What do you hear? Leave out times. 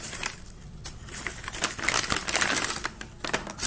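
Foil pouch and plastic bags of a rapid antigen test kit crinkling irregularly as they are handled and the kit's contents are taken out.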